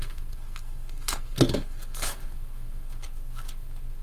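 Foil wrapper of a Topps Chrome Update Series trading-card pack being torn open by hand, crinkling in a quick run of sharp rips, the loudest about one and a half seconds in.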